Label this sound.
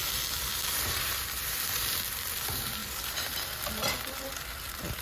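frying food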